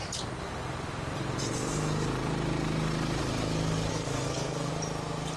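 Caged lovebirds giving two sharp, high chirps right at the start, then a few faint chirps later. A low engine hum swells and fades under them through the middle.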